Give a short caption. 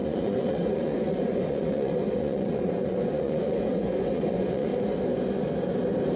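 Forge burner running with a steady, unbroken low rushing noise while a knife blade is brought back up to hardening heat just before the quench.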